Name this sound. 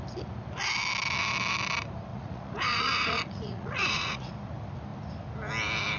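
crow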